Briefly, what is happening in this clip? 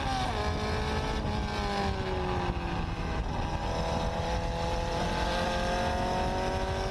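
Formula Junior single-seater's engine at racing speed, heard on board.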